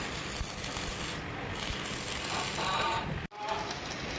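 Stick (shielded metal) arc welding on steel: the arc gives a steady crackle and sizzle, broken off for an instant about three and a half seconds in.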